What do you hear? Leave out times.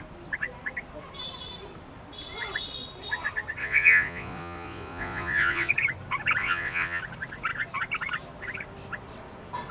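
Red-vented bulbuls chirping in short repeated bursts.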